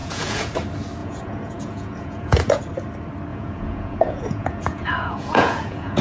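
Glass storage jars with bamboo lids being handled on a wooden floor: a few sharp knocks and clinks as jars and lids are put down, the loudest about two-thirds of the way through, over light rustling of bubble wrap at the start.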